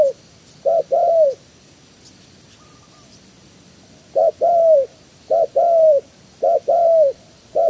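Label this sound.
dove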